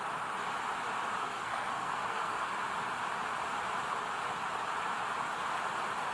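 Mountain stream rushing over rocks, a steady, even hiss of water.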